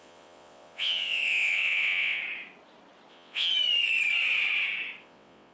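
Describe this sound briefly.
Hawk screaming.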